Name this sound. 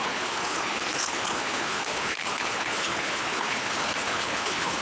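river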